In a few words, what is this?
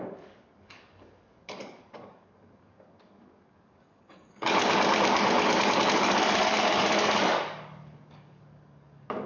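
impact driver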